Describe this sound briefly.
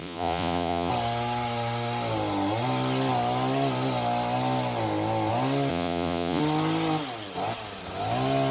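Chainsaw cutting branches, its engine revving up and dipping again and again under load.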